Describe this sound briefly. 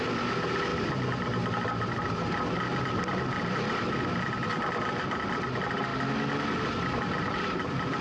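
Street stock race car's engine heard from inside the cabin, its pitch rising and falling in long cycles as it accelerates and backs off around the dirt oval. A steady high whine runs under it.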